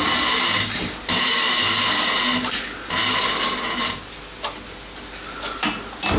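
Metal lathe with a four-jaw chuck coasting to a stop after a facing cut, its running sound pulsing once a turn and fading as the spindle slows. A couple of sharp knocks follow near the end.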